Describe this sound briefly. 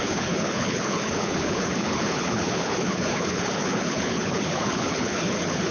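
Stream water rushing over rocks: a steady, unchanging rush with a bright hiss.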